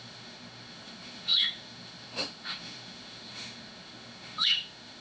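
Cockatiel giving two short, sharp rising chirps about three seconds apart, with a single click between them.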